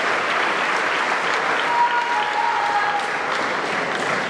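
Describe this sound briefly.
Audience applauding.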